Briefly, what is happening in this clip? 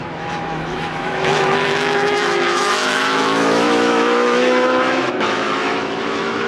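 BMW Z4 GT3's 4.4-litre V8 race engine at full throttle, its pitch climbing through the revs and dropping sharply at each upshift as the car passes.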